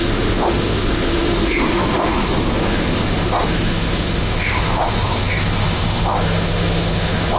Bird sounds, Morning road in the mountains
Nantou County, Puli Township, 水上巷, 26 March 2016, 06:15